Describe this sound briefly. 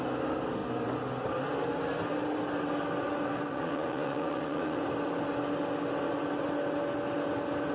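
John Deere tractor engine running steadily, heard from the operator's seat, its pitch stepping to a slightly different level a couple of times.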